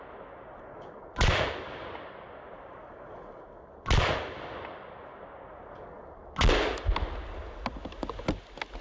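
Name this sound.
gunshot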